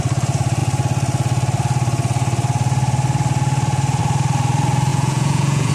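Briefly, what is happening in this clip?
Motorcycle engine of a Philippine tricycle running under way.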